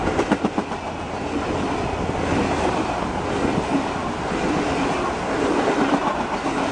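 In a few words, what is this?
train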